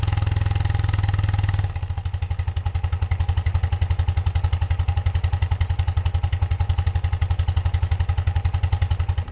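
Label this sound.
motorcycle engine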